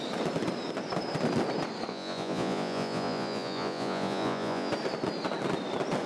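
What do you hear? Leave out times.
Fireworks crackling and popping nonstop over a burning falla monument.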